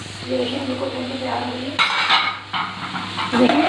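Metal spoon stirring and scraping through frying chicken masala in an aluminium pot, with knocks of metal on metal and a sizzle of hot oil. Sharp knocks come near the start and about two seconds in.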